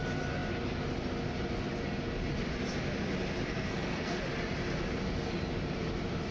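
Steady running noise of a Tenryu Hamanako Railway diesel railcar under way, heard from inside the passenger cabin.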